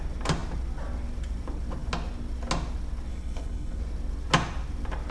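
Irregular light clicks and taps as a brass shift rod coupler on a Yamaha 25 hp outboard's lower unit is worked by hand to start it onto the shift rod, with one louder click about four seconds in. A steady low hum runs underneath.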